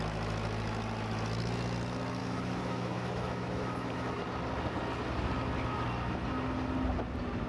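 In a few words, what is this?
tractor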